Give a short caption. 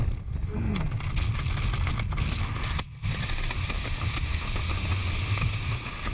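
Heavy wind noise on a skydiver's helmet-camera microphone: a steady rush with a deep rumble.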